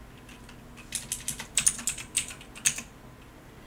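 Computer keyboard keystrokes: a short run of irregular typing clicks, with a sharper click at the very end.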